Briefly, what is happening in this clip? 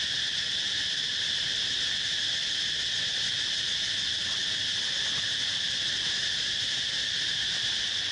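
Steady chorus of insects: an unbroken high drone holding several fixed pitches.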